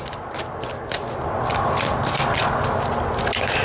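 A tarot deck being shuffled by hand: a run of quick light card clicks and a papery rustle that grows a little fuller in the second half.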